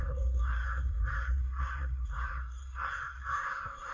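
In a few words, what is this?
bird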